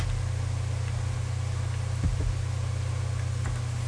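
Steady low hum, the recording's own background noise, unchanging throughout, with a couple of faint clicks.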